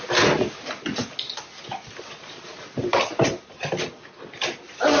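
Cardboard shipping box being rummaged through by hand: irregular rustling, scraping and light knocks of the flaps and packed items, with a louder burst near the end.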